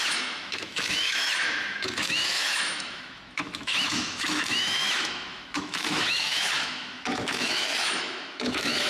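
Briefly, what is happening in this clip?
Cordless impact driver with a socket spinning bolts out of an aluminium gearbox housing.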